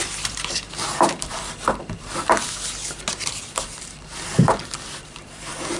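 A folded cardstock card base rustling and rubbing as it is handled and burnished by hand, with scattered sharp taps and scrapes of paper against the mat.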